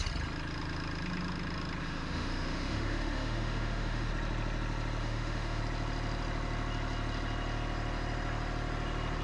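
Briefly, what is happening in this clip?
A few light clicks and knocks.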